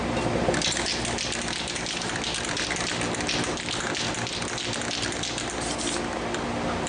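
Aerosol spray paint can being worked: a run of quick rattling clicks mixed with short hisses.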